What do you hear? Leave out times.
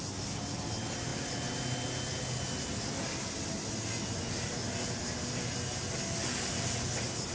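Walkera V120D02S micro RC helicopter in flight.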